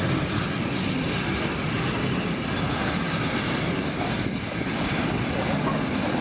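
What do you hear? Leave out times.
WD Austerity 2-8-0 steam locomotive No 90733 and its coaches rolling in and past along the platform: a steady noise of wheels on rails.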